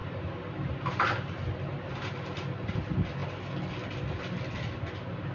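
Plastic packaging rustling and crinkling as it is handled, in quick irregular crackles, loudest about half a second in, over a steady low hum.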